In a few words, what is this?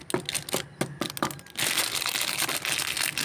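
plastic packaging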